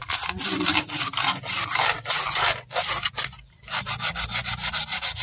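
Hand tool scraping in short strokes along the edge of a wooden knife handle, smoothing the handle scales. The strokes are uneven at first, then after a brief pause about three and a half seconds in they come quick and even, about six a second.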